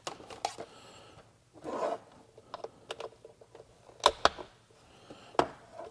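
Handling noise from a Depstech endoscope and its camera cable: scattered small plastic clicks and taps as the cable's connector is pushed into the display unit's port, with the cord rustling as it is stretched out. The sharpest clicks come about four seconds in and again near the end.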